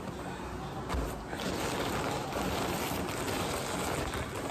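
Thin plastic packaging crinkling and rustling as it is handled and opened, after a single sharp click about half a second in.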